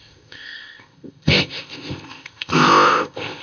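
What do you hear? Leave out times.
A man making playful breathy vocal noises to a baby, close up: three bursts of huffing and puffing, the first with some low voice in it.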